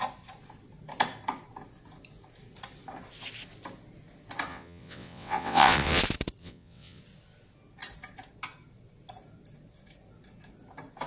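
Small clicks and taps of a hand screwdriver turning screws into the analyzer's sheet-metal chassis, scattered irregularly, with one louder rubbing burst lasting under a second about five and a half seconds in.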